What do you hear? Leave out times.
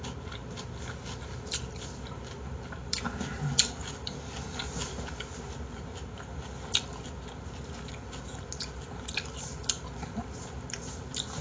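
A person chewing raw beef close to the microphone, with many wet mouth clicks and smacks, and a few brief sounds of voice in between.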